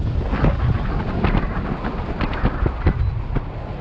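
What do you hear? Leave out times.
Wind rushing over the camera microphone of a paraglider in flight.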